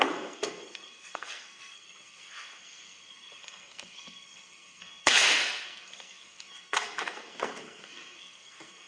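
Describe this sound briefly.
Pneumatic nail gun firing nails into wooden hive parts.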